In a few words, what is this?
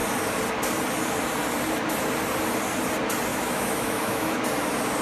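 spray gun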